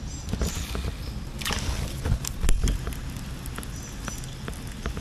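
Handling noise from a baitcasting rod and reel in a plastic sit-on-top fishing kayak: faint ticks and rustles, with one loud, sharp knock about two and a half seconds in.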